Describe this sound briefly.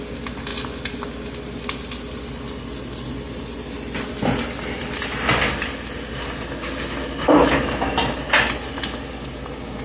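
Eggs frying in sesame oil in a pan, a faint steady sizzle, with scattered clinks and knocks of a utensil against the pan.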